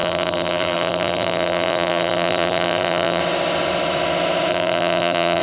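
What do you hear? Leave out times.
Electric log splitter's motor and hydraulic pump running steadily with a held whine as the ram presses on a glass bottle.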